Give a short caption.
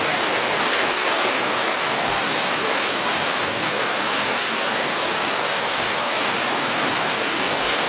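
Wind rushing over the camera microphone during wingsuit flight: a loud, steady hiss of airflow with no change in it.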